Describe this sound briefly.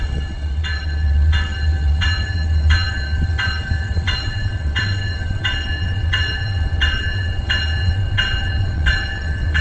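MBTA commuter train passing.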